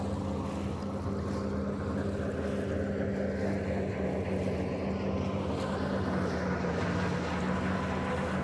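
Motorboat passing at speed: a steady engine hum under a rushing sound that grows brighter and a little louder over the second half.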